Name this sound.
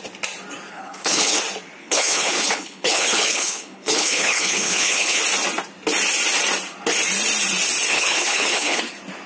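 mixer grinder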